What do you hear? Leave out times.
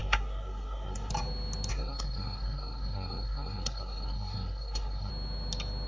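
Scattered light clicks of a computer mouse and keyboard, about a dozen in all, over a steady low hum and a faint high-pitched whine.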